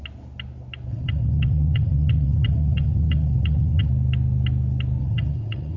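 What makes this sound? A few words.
turn signal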